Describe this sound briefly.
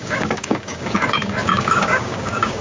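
Irregular knocks and clinks of frozen food pieces and dishes being handled in a plastic basin and metal pots.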